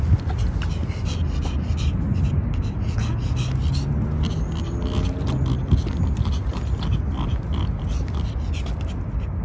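A Pomeranian with a narrowed windpipe breathing noisily as it walks on a leash, in short rasping breaths, most of them in the first half. A steady low rumble runs underneath.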